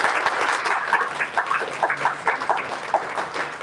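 Audience applauding, with scattered cheers and whoops over the clapping.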